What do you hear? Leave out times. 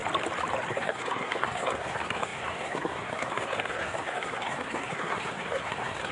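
River water flowing: a steady, babbling rush of water with many small splashes.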